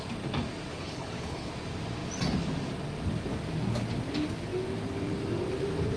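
UTDC CLRV streetcar under way with a steady low rumble. A sharp clunk about two and a half seconds in, the loudest sound, comes among a few lighter clicks. Near the end a rising whine from the traction motors builds as the car picks up speed.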